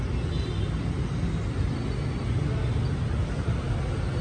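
Steady low rumble of outdoor background noise, with faint high chirps about half a second in.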